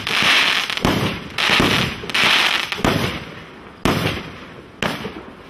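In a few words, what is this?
firework cake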